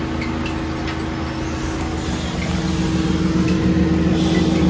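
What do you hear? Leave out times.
Paterson print washer running, water flowing through it and trickling out of its outlet hose onto the tile floor, working again after its agitation plunger was replaced with a 3D-printed part.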